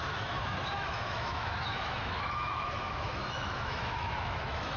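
Steady din of a big sports hall during basketball games: basketballs bouncing on the courts amid a background of spectators' voices.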